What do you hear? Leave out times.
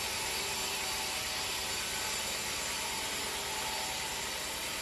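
Sawmill band saw cutting lengthwise through a teak beam: a steady, even cutting noise.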